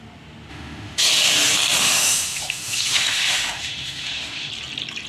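Milk poured into an empty aluminium kadai, splashing onto the metal. The pour starts suddenly about a second in, is loudest at first, then settles to a quieter steady stream.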